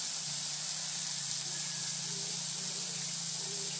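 Steady low engine-like hum that keeps an even level, with an even hiss above it.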